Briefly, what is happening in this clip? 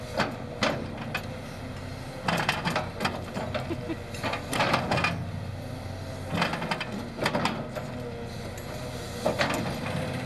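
Deere 650D excavator's diesel engine running under load while its ripper shank tears through rock, with repeated cracks, knocks and scrapes of rock breaking and grinding against the steel.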